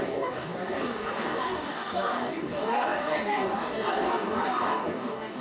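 Several people talking at once close to the microphone: steady overlapping chatter of spectators, with no single voice standing out.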